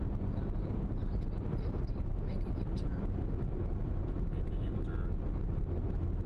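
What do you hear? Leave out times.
Steady low road and engine rumble inside the cabin of a moving Honda Insight hybrid, with no change in level.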